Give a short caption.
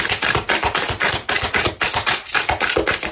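A tarot deck being shuffled by hand.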